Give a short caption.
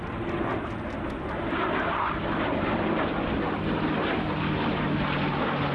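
An F/A-18A Hornet's twin jet engines and a CAC CA-17 Mustang's Merlin V12 pass together in a formation flypast: a loud jet roar mixed with the piston engine's drone.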